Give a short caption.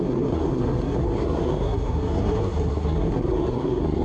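Motor vehicle driving at a steady cruising speed: a continuous engine drone with road and wind noise. Its hum shifts in pitch a few times.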